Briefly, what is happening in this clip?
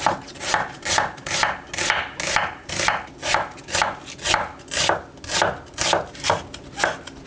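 Kitchen knife chopping vegetables (onion, green onion, green chili, shiitake mushrooms) on a wooden cutting board.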